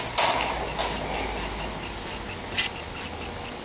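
Steady low hum of room tone, with one sharp knock about half a second in and a fainter tick near the three-second mark.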